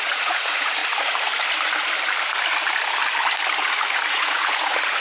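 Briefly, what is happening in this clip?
Shallow rocky stream running over stones: a steady rush and trickle of water.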